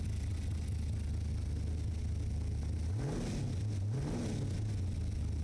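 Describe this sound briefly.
Chevrolet 327 small-block V8 on an engine run stand, running loud and steady at idle.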